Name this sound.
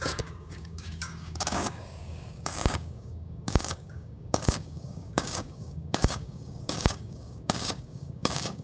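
metalwork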